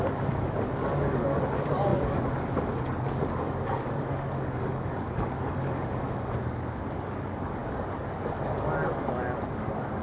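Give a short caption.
Off-road vehicle engine running at low revs as it crawls up a rocky trail, a steady low drone.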